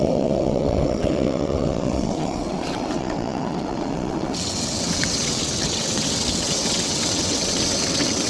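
Breaded crappie fillets frying in hot peanut oil in a skillet on a butane camp stove, the oil bubbling and sizzling, with a brighter hiss joining about four seconds in. A steady low rushing noise runs underneath and fades out near the end.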